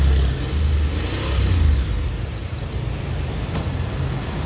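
Honda X-ADV's parallel-twin engine running, with the throttle opened twice, near the start and about two seconds in, while its DCT gearbox is still in neutral rather than D, so the scooter revs without pulling away.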